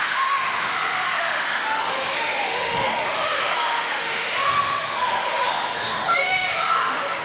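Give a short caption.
Indoor volleyball play echoing in a gym: the ball being struck and hitting the floor, sneakers squeaking on the hardwood, and spectators and players shouting and cheering.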